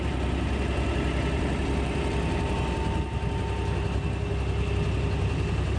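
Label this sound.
skid steer engine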